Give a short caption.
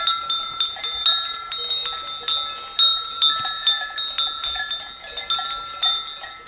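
Bells on the collars of grazing cows clanking irregularly, in clusters of quick strikes that ring on after each hit.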